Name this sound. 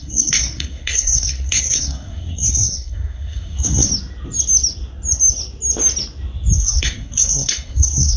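bird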